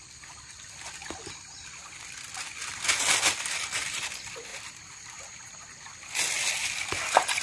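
Shallow stream water trickling and sloshing. About three seconds in there is a brief louder noise, and about two-thirds of the way through the water sound suddenly gets louder and stays up.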